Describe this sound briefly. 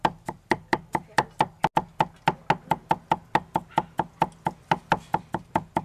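Cleaver mincing garlic on a thick wooden chopping board: a long run of rapid, even strikes, each with a short ringing tone from the board.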